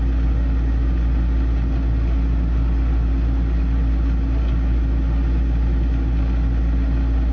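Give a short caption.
A motor vehicle's engine runs steadily with a constant low drone.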